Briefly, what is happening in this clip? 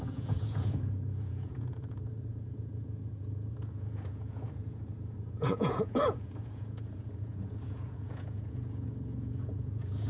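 A car engine idling nearby, a steady low hum.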